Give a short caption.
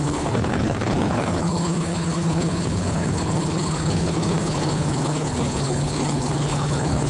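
A tricopter's electric motors and propellers whirring in flight, heard close up from on board, their pitch wavering up and down as the throttle changes.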